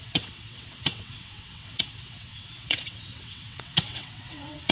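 Six sharp chopping strikes, a little under a second apart, into the soft, rotted trunk of a sago palm, breaking it open for the grubs inside.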